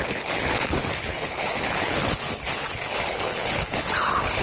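Grey plastic poly mailer bag crinkling and crackling as it is handled and pulled open, close to the microphone, with many sharp crinkles over a continuous rustle.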